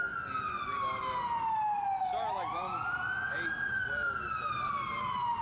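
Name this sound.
siren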